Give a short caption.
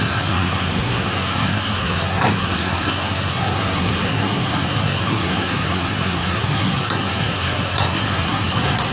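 Steady fan-like hiss of room noise, with a few faint sharp clicks of a small hand tool working on a laptop motherboard.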